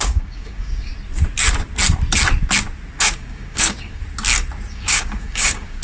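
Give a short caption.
A hand socket ratchet clicking in quick runs as it turns the nuts on a car's strut tower brace, with pauses between strokes.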